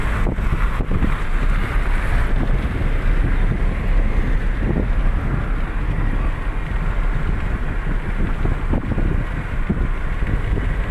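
Steady road and engine rumble of a moving vehicle heard from inside the cabin, with wind noise on the microphone.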